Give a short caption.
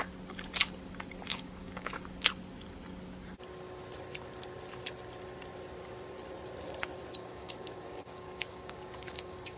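A person eating a slice of matcha mille crepe cake close to the microphone: soft chewing with scattered small mouth clicks.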